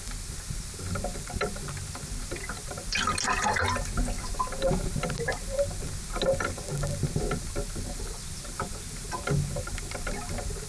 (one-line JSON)
{"title": "Lithuania, Sudeikiai, on pontoon", "date": "2013-05-19 14:10:00", "description": "recorded with contact mics", "latitude": "55.62", "longitude": "25.68", "altitude": "141", "timezone": "Europe/Vilnius"}